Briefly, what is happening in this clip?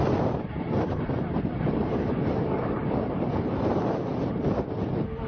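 A Lamborghini's engine running at high, steady revs.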